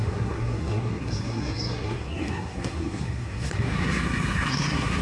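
A few short bird chirps over a steady low rumble, with a low humming drone coming up about three and a half seconds in.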